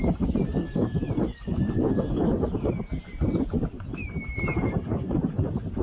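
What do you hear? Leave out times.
A flock of shorebirds calling.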